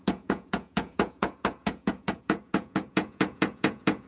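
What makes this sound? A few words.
hammer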